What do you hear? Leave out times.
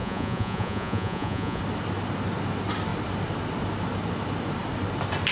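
Steady droning room noise with a low hum.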